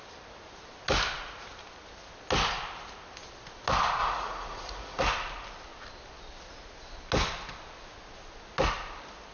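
An axe chopping wood: six sharp strikes at an uneven pace, about one every one and a half seconds, each ringing out briefly.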